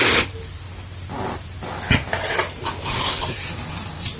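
The page of a hardcover picture book being turned: soft paper swishes and rustles, with a couple of light taps.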